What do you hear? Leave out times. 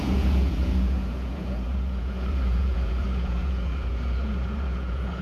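Industrial button-sewing machine's motor running idle, a steady low hum and rumble with a few faint steady tones above it.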